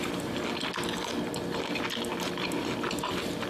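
A person chewing a mouthful of sauce-covered food close to the microphone: soft wet crackles and clicks throughout, one louder about half a second in.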